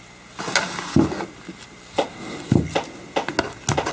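Scattered light clicks and a couple of soft knocks as ceramic-and-plastic hot surface igniters and multimeter leads are handled and set down on a towel-covered bench.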